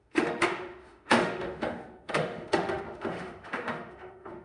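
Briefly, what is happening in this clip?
Metal side shelf clanking against the flat top grill's steel frame and brackets as it is worked into place: a run of sharp knocks, each ringing briefly.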